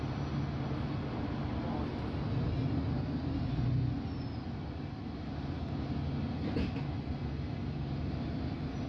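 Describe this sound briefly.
Inside an Alexander Dennis Enviro200 MMC single-deck diesel bus on the move.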